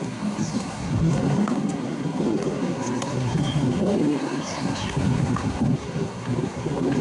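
Wind buffeting the microphone in an uneven low rumble, with a few sharp pops of tennis balls struck by rackets a second or two apart.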